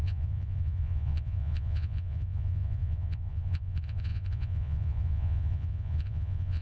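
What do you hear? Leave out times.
Polaris Sportsman 570 ATV's single-cylinder four-stroke engine running at a steady, even pitch while riding a dirt and gravel forest road. Frequent short clicks and rattles come from the tyres and the machine jolting over stones.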